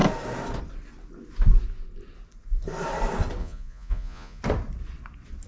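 Handling noises: a plug scraping as it is pushed into a wall outlet, followed by scattered knocks, rustles and a couple of sharp clicks.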